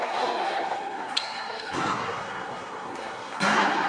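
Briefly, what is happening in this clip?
Partner knife-defence drill: arms slapping and blocking, feet shuffling on a wooden floor, and clothing rustling, heard as scattered thuds and sharp clicks in a large hall.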